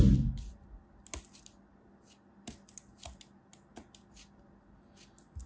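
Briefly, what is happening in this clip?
Kinetic sand being sliced with a thin blade and broken apart by hand: irregular soft crisp crunches and crackles.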